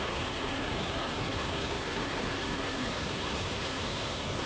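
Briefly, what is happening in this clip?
Helicopter in flight heard from inside the cabin.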